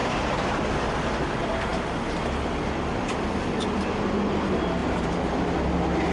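Ride noise on the upper deck of a modernised Hong Kong double-decker tram: a steady rumble mixed with street traffic. A low hum comes in about two seconds in and grows louder near the end.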